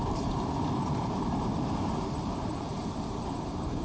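Steady low rumble of background noise, with no distinct events standing out.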